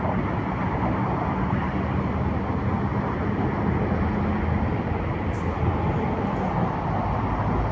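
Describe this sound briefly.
Steady road traffic noise from vehicles on a nearby road, an even, constant hiss without breaks.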